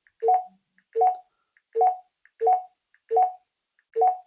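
Keypad beep of a Retevis RA685 handheld radio: a short two-tone bleep at each press of the arrow key, six in a row about every three-quarters of a second, as the transmit CTCSS tone is stepped up value by value.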